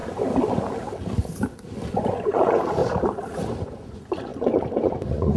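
Canoe paddle dipping and pulling through river water: several uneven, splashy strokes with gurgling.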